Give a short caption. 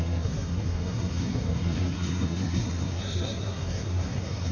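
A motor running steadily with a low, even hum, a few faint clicks over it.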